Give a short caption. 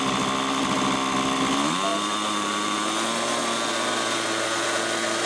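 O.S. .46 two-stroke glow engine of a model airplane running on the ground with the plane held back by hand.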